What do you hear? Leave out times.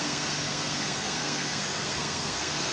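Cotton spinning mill machinery running: a continuous even whir and hiss over a low steady hum.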